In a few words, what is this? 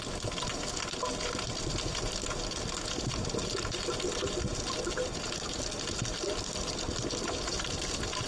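underwater ambience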